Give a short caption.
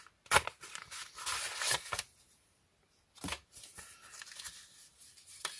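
A mailing envelope being torn open by hand: paper tearing and crinkling in two busy stretches.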